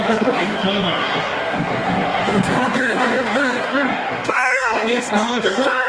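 Several men talking over one another on a football sideline, with stadium crowd noise behind them; a loud, high-pitched shout breaks out about four seconds in, and another near the end.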